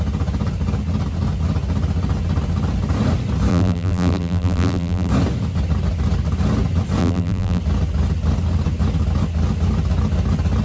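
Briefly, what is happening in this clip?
A Chrysler Imperial drag car's V8 engine running at idle.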